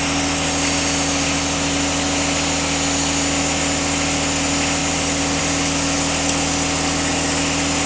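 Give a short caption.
Tractor engine running at a steady speed, an even low hum, while its hydraulics slowly pull a load down onto a shelf bracket.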